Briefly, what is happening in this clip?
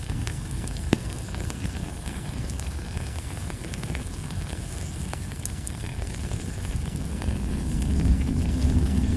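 Steady rain falling, a fine even hiss with scattered drop ticks.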